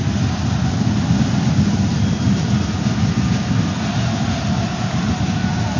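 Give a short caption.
Stadium crowd noise at a football match.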